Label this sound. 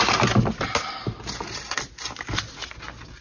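utility knife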